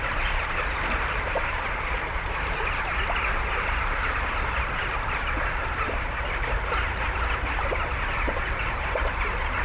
Utena, Lithuania, evening in the park - evening in the park